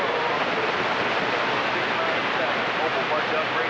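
Cobra 2000 CB radio receiving a steady rush of band static between transmissions, with faint, weak voices buried in the noise. The band is rough, and the distant signals are barely getting through.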